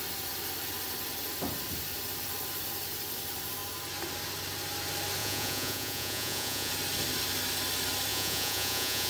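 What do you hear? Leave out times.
Home-built bandsaw sawmill running steadily, its blade sawing lengthwise through a large log.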